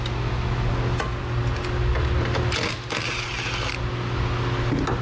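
Red cordless power tool running in two short bursts near the middle, spinning out the bolts that hold down the engine cover, with sharp metal clicks between, over a steady low hum.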